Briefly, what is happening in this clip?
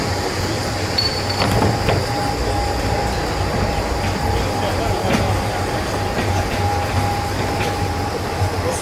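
Ambience of a cage-fighting bout in a near-empty arena: a steady hum with a high-pitched whine over it, a few short sharp thuds, and faint scattered shouted voices.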